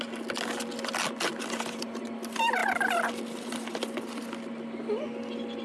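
Cardboard shoe box being torn open along its tear strip and handled, in a few short rips, the loudest about a second in. A short wavering pitched sound comes about two and a half seconds in, over a steady low hum.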